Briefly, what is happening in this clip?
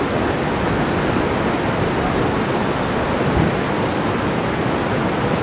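Whitewater rushing through the rapids of an artificial slalom kayak course: a loud, steady roar of churning water.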